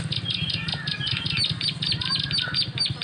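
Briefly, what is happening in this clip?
Ciblek (prinia) lure call used for bird trapping.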